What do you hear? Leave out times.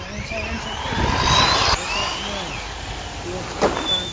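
Electric 1:10 scale Tamiya TT-01/TT-02 RC cars running on tarmac. Their motors and gears whine, rising and falling in pitch as the cars accelerate and slow, over a low rumble of tyres and wind.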